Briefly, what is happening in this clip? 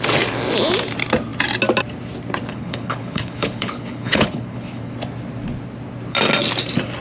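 Metal tyre levers clinking and scraping against the rim of a motorcycle's spoked front wheel as the old tyre is pried off. It is a run of sharp metallic clicks, with a few longer scraping stretches where the levers are worked around the bead.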